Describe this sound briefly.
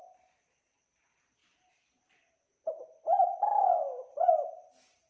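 Spotted dove cooing: two phrases of several short coos each.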